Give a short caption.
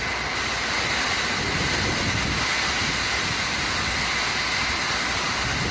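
Hurricane rain and wind: a steady, loud roar of downpour, with the wind gusting through the trees in low rumbling surges several times.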